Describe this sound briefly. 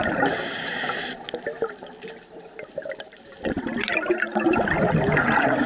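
Scuba diver breathing through a regulator underwater.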